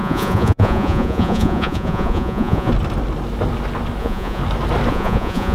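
Car road noise heard from inside the cabin: tyres rumbling over a gravel road, with a steady low hum and scattered small ticks. The sound cuts out for an instant about half a second in.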